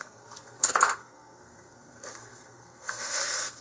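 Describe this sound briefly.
Small hard objects handled on a work table.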